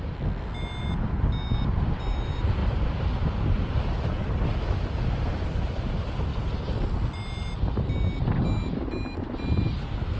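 Wind rushing over the microphone of a paraglider in flight, with a flight variometer beeping over it. Three short beeps come about half a second in, then five more near the end that step up slightly in pitch, the tone a vario gives while the glider is climbing.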